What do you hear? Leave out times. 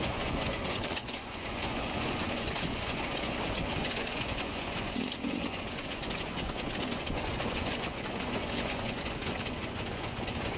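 Enduro dirt bike engine running under throttle while riding over rough rocky ground, the revs rising and falling with a few brief drops off the throttle.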